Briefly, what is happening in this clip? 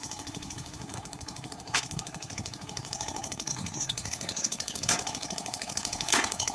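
A small motor or engine runs steadily with a fast pulsing beat.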